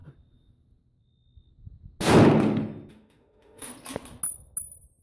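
A single shot from a scoped Tikka T3 bolt-action rifle in .30-06 about two seconds in, the report dying away over about a second, followed by a few small sharp clicks.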